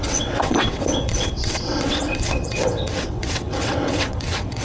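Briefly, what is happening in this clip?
Scrubbing caked, degreaser-soaked grime off the lower jockey wheel of a Shimano Di2 rear derailleur: quick, repeated rubbing and scraping strokes.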